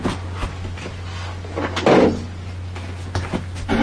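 Kit packaging being handled: a single short knock about two seconds in, then plastic parts bags starting to crinkle near the end.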